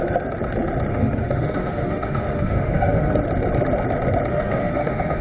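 Steady, muffled underwater noise picked up by a camera below the surface, a dense rumble with a faint steady hum running through it.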